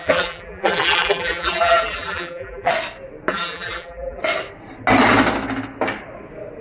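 A spoon scraping cooked besan mixture of chickpea flour and ghee off the sides of a metal pan into a glass dish, in about ten short rasping scrapes. The longest and loudest scrape comes about five seconds in, and the scraping stops about six seconds in.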